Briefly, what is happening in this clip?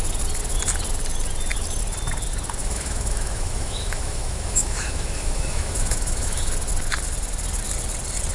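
Hands scratching and patting garden soil while planting garlic cloves, heard as scattered light scrapes and ticks over a steady low rumble.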